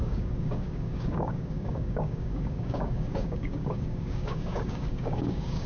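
A person drinking water in quiet sips, with a few faint, soft swallows spread through a low background.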